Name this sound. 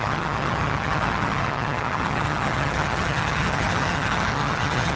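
traffic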